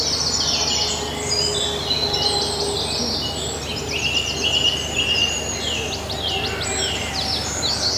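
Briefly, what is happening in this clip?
Dawn chorus of many songbirds singing at once, with overlapping rapid trills, chirps and whistled phrases throughout, over a low steady rumble.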